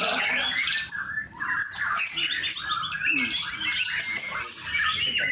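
White-rumped shama singing in a cage: a rapid, unbroken run of varied high notes.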